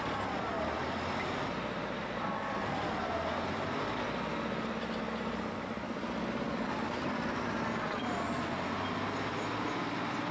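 Diesel engines of a crawler tractor and a wheeled tractor running hard under load in deep mud, their pitch rising and falling several times as they rev.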